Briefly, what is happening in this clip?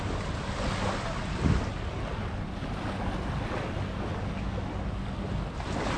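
Waves washing onto a sand beach in swells, with wind buffeting the microphone.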